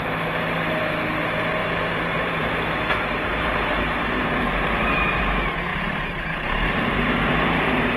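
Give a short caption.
JCB backhoe loader's diesel engine running under load while it works soil with its front bucket.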